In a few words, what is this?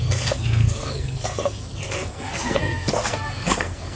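chicken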